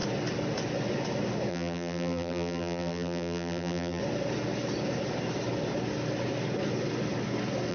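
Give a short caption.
Steady hum of running aquarium equipment, an air pump driving a bubbling filter, with no change in level.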